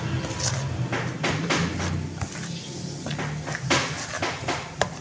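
A hand squeezing and mixing thick flour batter in a plastic bowl: irregular wet slaps and squishes, with a low steady hum underneath.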